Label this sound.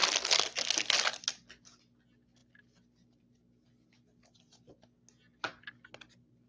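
card pack wrapper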